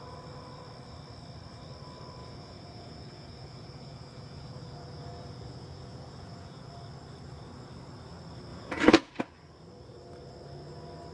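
A steady high-pitched insect trill in the background, broken about three quarters of the way through by two sudden loud rushing bursts a split second apart, the loudest sound here.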